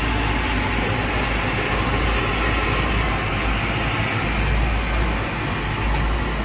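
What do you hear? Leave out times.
Busy street ambience: a steady rumble of traffic and engines, with people chattering in the background.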